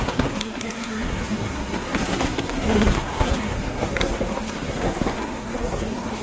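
Mountain bike riding over a rough, stony trail: tyres rolling on the rocks with a constant rumble and frequent sharp knocks and rattles from the bike, under wind noise on the microphone.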